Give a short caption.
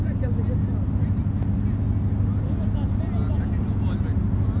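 A steady low, engine-like hum with a faint mechanical drone runs throughout.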